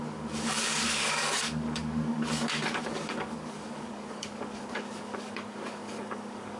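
Knife blade stroked across a sheet of sandpaper, a hissing scrape lasting about a second, then crackling and a few sharp ticks as a sheet of paper is picked up and handled.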